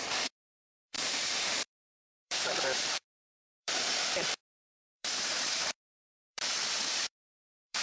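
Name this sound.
cutting torch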